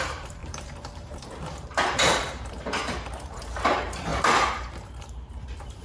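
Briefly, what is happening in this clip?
A handful of short metallic clinks and knocks as tools and hands work at a car's rear axle and its mounting bracket from below.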